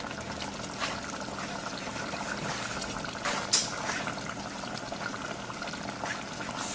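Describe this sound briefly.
Steel ladle pressing and scraping boiled tuvar dal through a plastic strainer, with the strained dal dripping and pouring into a pot of simmering vegetables. A few light knocks of the ladle against the strainer.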